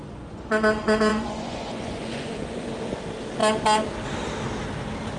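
A semi truck's horn gives two short toots about a second in, then two more about two and a half seconds later. Under them runs the steady sound of the truck driving past.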